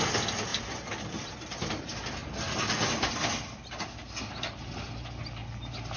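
Red Mahindra farm tractor's diesel engine running steadily as it pulls away a trolley loaded with mud over rough ground, with intermittent clatter throughout.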